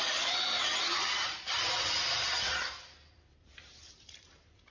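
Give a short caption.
Cordless drill in a drill guide boring a hole into a pine beam with a 3/4-inch threaded-tip Diablo bit.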